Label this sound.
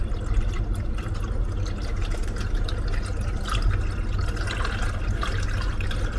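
water tap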